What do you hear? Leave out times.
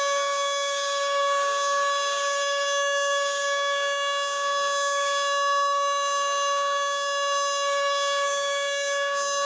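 Federal Signal Model 2 electromechanical siren running at full speed on a test, holding one steady, loud wailing tone with no rise or fall.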